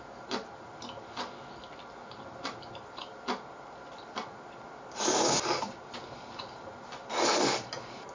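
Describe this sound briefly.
A metal spoon clicking and scraping against a ceramic bowl of curry rice in scattered light ticks.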